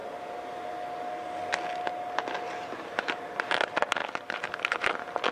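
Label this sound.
vinyl wrap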